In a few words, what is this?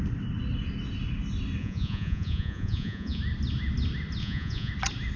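songbird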